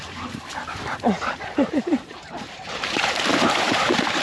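Dog giving short, falling whines and yips while playing, in quick runs of several. From about three seconds in, splashing in shallow water comes up louder beneath them.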